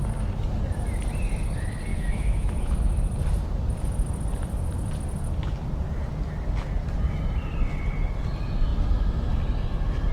Adenauerweiher, Stadtwald Köln - evening ambience at pond
Stadtwald Köln, at pond Adenauerweiher, ambience /w joggers, a cricket, an aircraft and distant Autobahn traffic noise
(Sony PCM D50, Primo EM172)